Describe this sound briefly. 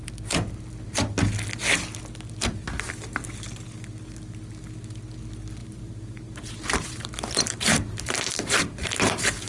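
Glossy slime mixed with clay and glitter being squeezed and folded by hand, giving irregular sharp popping clicks of trapped air.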